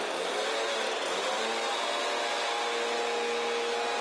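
Stihl backpack mist blower's small two-stroke engine running steadily, with a constant engine note under the rush of air blowing out a disinfectant spray.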